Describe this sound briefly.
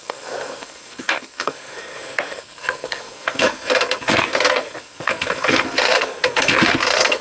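Two-stroke petrol chainsaw being pull-started: a few clicks.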